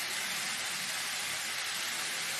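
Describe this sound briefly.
Mushrooms sizzling steadily in hot oil in a nonstick wok.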